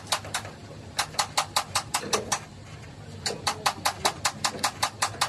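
Quick, even taps on metal, about six a second, in three runs with short pauses between, like a hammer tapping out sheet metal.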